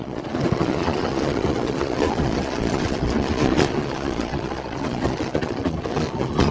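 Wooden roller coaster train running along its wooden track, a steady rumble of wheels that grows louder about half a second in. Near the end a rider starts a rising whoop.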